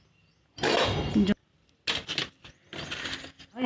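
Light knocks and rattles of a stainless-steel spice box (masala dabba) being handled and opened, between a few short spoken words.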